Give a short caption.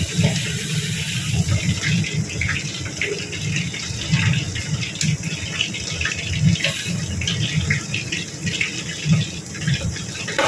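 Milk being poured from a pan into ceramic mugs over whipped coffee: a steady splashing, trickling pour with small crackling ticks.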